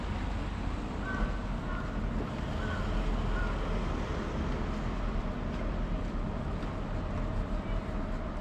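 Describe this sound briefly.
City street traffic: cars and trucks passing on the road, with a steady low rumble underneath.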